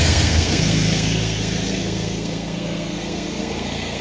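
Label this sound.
vehicle engine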